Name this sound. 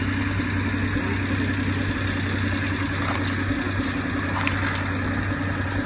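engine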